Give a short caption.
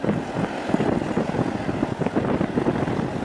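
Wind buffeting the microphone in uneven gusts, a rough low rumble that rises and falls.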